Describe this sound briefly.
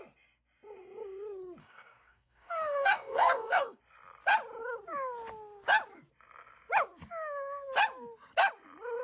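Shih Tzu barking and growling in short bursts.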